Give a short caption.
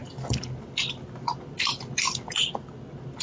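Close-miked eating of braised monkfish head by hand: wet chewing and lip-smacking clicks.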